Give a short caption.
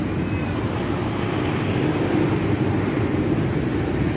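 Steady low rumble of distant engines, slowly growing a little louder.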